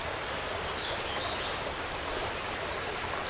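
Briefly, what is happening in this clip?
Creek water flowing with a steady rush, while songbirds call.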